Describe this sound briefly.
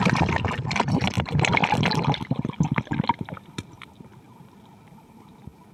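Water bubbling and churning, heard underwater.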